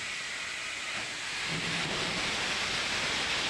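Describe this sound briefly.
Steam locomotive gives one short whistle blast.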